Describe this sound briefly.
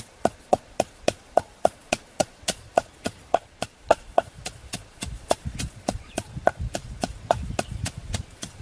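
Wooden pestle pounding in a mortar.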